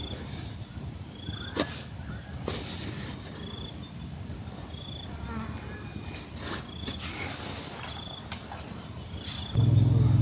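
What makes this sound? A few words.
crickets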